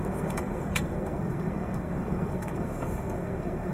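Steady engine and road rumble heard from inside a moving tour coach, with a couple of light clicks about a second in.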